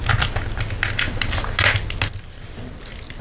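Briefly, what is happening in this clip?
Tape and wrapping being peeled and torn off a cardboard mailing tube.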